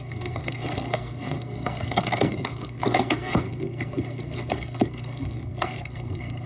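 Hands handling and opening a toy action figure's packaging: scattered clicks, taps and crinkles, with the two sharpest knocks about two and a half and three and a half seconds in.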